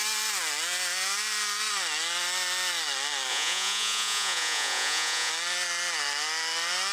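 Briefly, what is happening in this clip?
Small top-handle chainsaw cutting through a gum tree trunk at full throttle, its pitch dipping and recovering as the chain bites under load.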